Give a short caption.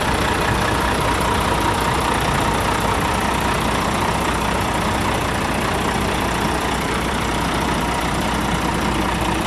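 Volvo FH12 480 tractor unit's 12-litre straight-six diesel running steadily.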